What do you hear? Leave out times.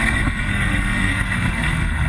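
Rotax Max 125cc single-cylinder two-stroke kart engine, heard from on board, its pitch falling steadily as the kart slows.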